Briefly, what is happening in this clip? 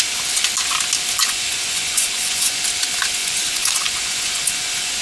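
Books being handled and set on a wooden shelf: irregular clusters of quick, light clicks and knocks, with a few sharper knocks, over a faint steady hiss and a thin steady tone.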